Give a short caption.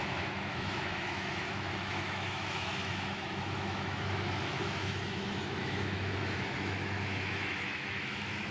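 Canadian Coast Guard hovercraft running steadily: the drone of its engines and ducted propellers over a broad rushing of air and spray as it crosses the river ice to break it up.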